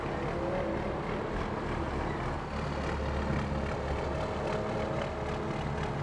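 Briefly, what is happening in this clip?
Heavy diesel farm machinery running steadily.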